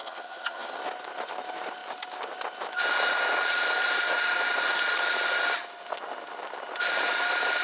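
Steady hiss from a tailor's steam pressing equipment, with a thin steady tone in it; it comes on suddenly about three seconds in, cuts off just before six seconds and starts again about a second later. Before it, faint rustling and light clicks of hands smoothing wool suit cloth on the table.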